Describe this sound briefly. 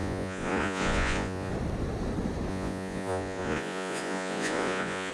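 Sea wind buffeting a wearable camera's microphone over waves washing against the rocks.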